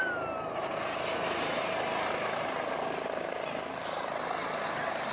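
Helicopter hovering low overhead: steady rotor chop and turbine noise. A voice calls out briefly near the start.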